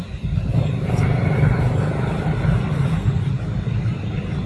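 A steady low rumble, with fainter noise above it.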